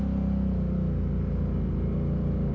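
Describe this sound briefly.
ATV engine running at a steady cruise along a dirt trail.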